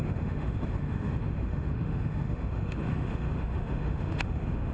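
Motorbike riding along at road speed: steady engine and road noise mixed with wind rumble on the microphone. A few faint ticks come about three seconds in, and one sharp click comes near the end.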